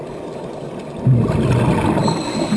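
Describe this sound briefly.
Underwater ambience of a scuba dive.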